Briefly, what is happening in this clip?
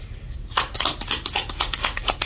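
Tarot deck being shuffled by hand: a quick, irregular run of card flicks and snaps.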